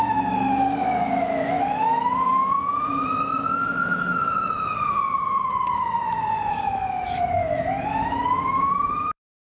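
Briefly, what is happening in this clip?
Fire engine siren.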